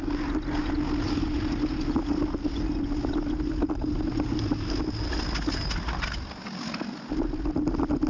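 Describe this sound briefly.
Strong wind rumbling on the microphone of a camera on a moving bicycle.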